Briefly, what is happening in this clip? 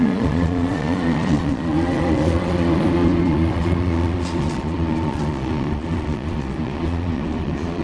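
Stockholm A32 tram heard from inside the car, running on its rails with a steady low rumble.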